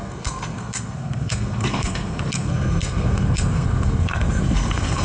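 Hand hammer striking a steel chisel against the edge of a stone slab, chipping it to shape a grinding stone: sharp metallic strikes about two a second, stopping a little over four seconds in.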